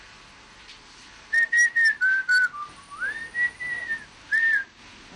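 A person whistling a short tune: a few quick high notes about one and a half seconds in, then a longer note that slides up and back down, then one more short note.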